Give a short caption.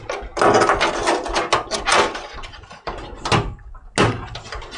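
Scattered knocks, clicks and taps of a PC tower case being handled: stood upright, with a cable moved inside it.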